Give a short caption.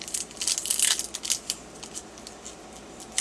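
Foil Pokémon booster-pack wrapper crinkling and tearing as it is opened by hand.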